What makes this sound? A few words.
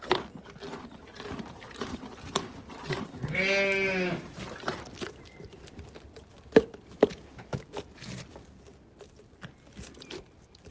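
sheep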